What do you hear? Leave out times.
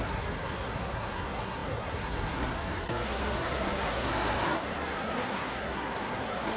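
Road traffic noise.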